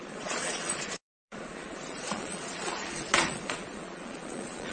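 Whey sloshing and splashing in a large steel pot as it is ladled out through a plastic basket strainer pressed into the paneer curds, with one louder splash past the middle. The sound cuts out for a moment about a second in.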